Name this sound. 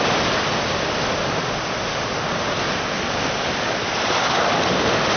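ocean surf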